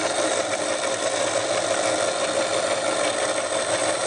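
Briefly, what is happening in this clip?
Homemade motorized wire stripper running: a heater fan motor driving the stripping rollers through a #25 chain and sprockets, a loud steady mechanical whir with a whine that comes and goes.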